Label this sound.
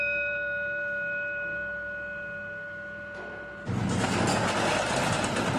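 fire engine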